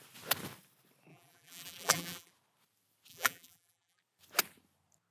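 Four separate swishing whooshes, each with a sharp crack at its peak, about a second apart; the first two are longer swells, the last two are short.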